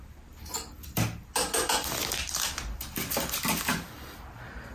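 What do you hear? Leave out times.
Eurasian jay hopping about a hard tabletop, its feet and claws clicking in irregular clusters of light taps.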